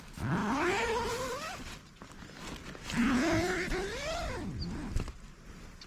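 Two long, wavering animal wails, each about a second and a half long and rising in pitch.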